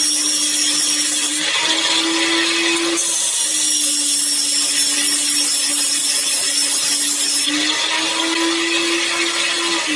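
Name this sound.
angle grinder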